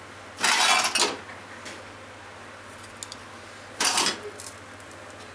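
Kitchen clatter as a frying pan and wooden chopsticks are handled on a gas stove: a short burst about half a second in and a shorter one about three and a half seconds in.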